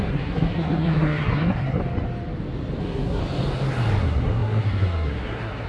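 City road traffic heard from a moving car: a steady rush of tyre and engine noise, with wind on the microphone. A low engine hum holds steady, then drops in pitch about four seconds in.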